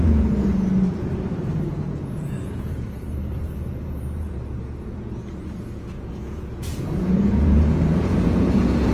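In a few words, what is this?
bus engine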